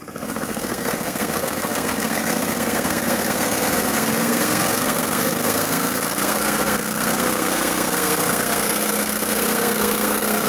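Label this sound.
lawn mower engine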